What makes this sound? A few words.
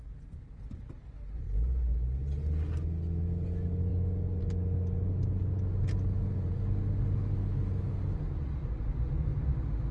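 car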